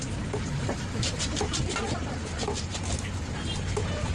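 Knife or cleaver chopping a rohu fish on a cutting block: about eight sharp knocks at uneven intervals, over a steady low hum in the background.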